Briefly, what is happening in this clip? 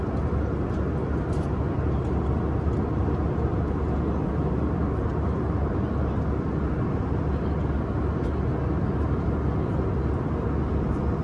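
Steady cabin noise inside an Airbus A319 airliner in flight: an even, unbroken drone of engines and airflow, mostly low in pitch.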